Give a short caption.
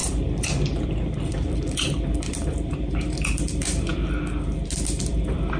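Boiled crawfish being peeled apart by hand and eaten: scattered small crackles and wet clicks of shell breaking, with chewing.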